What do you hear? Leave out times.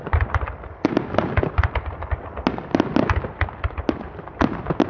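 Fireworks display: a barrage of aerial shells going off in rapid succession.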